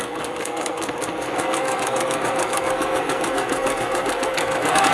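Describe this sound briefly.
Electric sewing machine stitching a seam at a slow, even speed.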